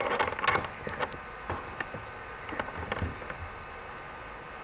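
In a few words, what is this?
keyboard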